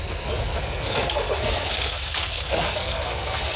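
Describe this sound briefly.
Water sloshing and splashing in a shallow waterhole as African elephants wade and drink and their calves swim and play, irregular splashes coming and going, over a steady low rumble.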